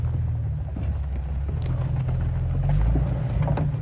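2005 Jeep Wrangler Unlimited (LJ) 4.0-litre straight-six engine running steadily at low revs as the Jeep crawls off the rocks, with scattered small clicks and knocks of stones under the tyres.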